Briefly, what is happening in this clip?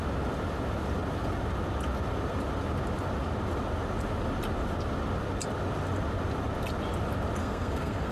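Steady low rumble and hiss of a car cabin with the engine running while stationary, with a few faint clicks and taps from eating.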